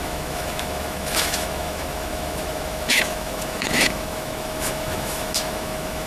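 Craft materials being handled on a wooden table: a few soft rustles and ticks, with two sharp clicks or knocks about three and four seconds in, over a steady faint high hum.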